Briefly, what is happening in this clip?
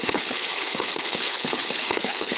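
Fireworks display.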